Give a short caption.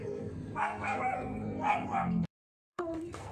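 Small puppy giving short, high whimpering cries while held over the pool water.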